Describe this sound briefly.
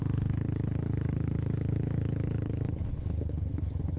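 Yamaha XSR 155's single-cylinder engine through a full-system aftermarket exhaust, running at trail speed under light, changing throttle.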